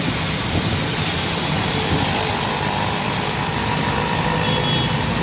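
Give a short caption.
Steady outdoor background noise, a dense hiss and rumble with no single clear source.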